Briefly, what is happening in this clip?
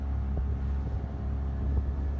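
Small boat's engine running at a steady pitch under way.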